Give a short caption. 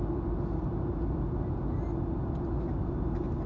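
Jet airliner cabin noise beside the turbofan engine on descent: a loud, even rush of engine and airflow with a steady low hum running under it.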